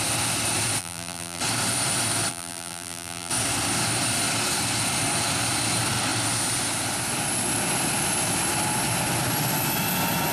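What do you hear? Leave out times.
MD 600N NOTAR helicopter's turbine engine running on the ground with the main rotor turning: a steady rush of noise under a high turbine whine.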